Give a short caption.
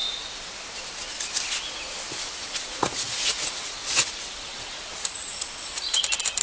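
Marker squeaking in short chirps as it is drawn over glass.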